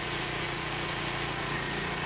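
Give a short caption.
Handheld pneumatic cutting tool running steadily as it cuts through a rusted sheet-metal rocker panel.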